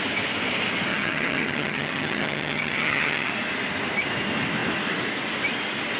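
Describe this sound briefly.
Double-stack intermodal well cars of a freight train rolling steadily past: a continuous rumble and rattle of steel wheels on the rails, with many small irregular clicks from the wheels and couplings.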